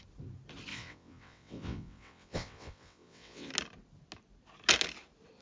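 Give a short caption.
Plastic DVD keep case being opened and handled: a run of sharp clicks and snaps from the case and its disc hub, with plastic rustling between them.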